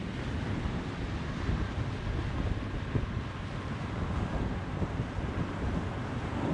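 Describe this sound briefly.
Wind buffeting the microphone of a moving small motorboat.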